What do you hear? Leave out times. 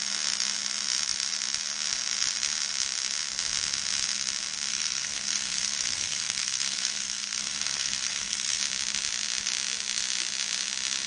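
Wire-feed welder arc crackling and hissing steadily as a bead is run on a steel mower deck.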